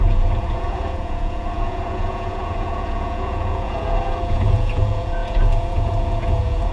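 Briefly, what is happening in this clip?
Excavator's diesel engine running under load with a steady hydraulic whine, heard from inside the cab.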